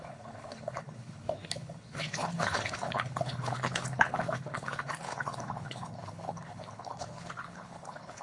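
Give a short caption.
Thick fish-head curry bubbling in a cast-iron kadai, with metal spoons scraping and tapping against the pan as the fish head is turned over in the gravy.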